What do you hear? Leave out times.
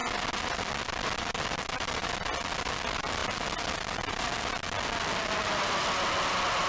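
DJI Phantom quadcopter's electric motors and propellers running in flight, heard right beside them from the onboard camera as a steady whine over a rushing noise.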